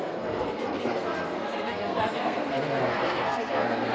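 Crowd chatter: many children and adults talking at once in a steady babble that grows slightly louder.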